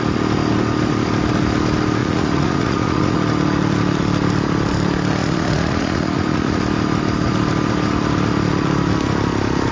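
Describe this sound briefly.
Motorcycle engine running at a steady speed while under way, with wind and road noise.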